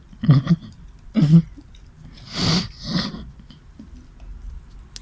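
Australian Kelpie licking condensed milk from inside a tin can held to its muzzle: several short, wet slurps with quiet gaps between them.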